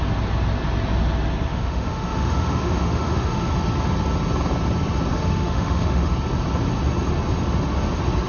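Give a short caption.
Tour helicopter in flight.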